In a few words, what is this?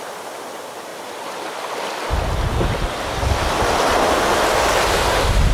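sea waves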